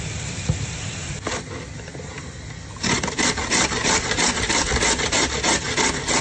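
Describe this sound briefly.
Beetroot being grated on a metal box grater.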